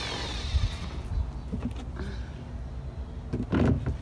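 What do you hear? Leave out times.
Electric orbital sander running steadily with an even hum, grinding hardened epoxy resin drips off the back edge of a canvas.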